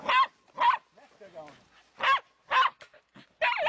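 Dog barking in sharp, high yaps at a weasel in a wire cage trap, the barks coming in pairs about half a second apart, three pairs in all.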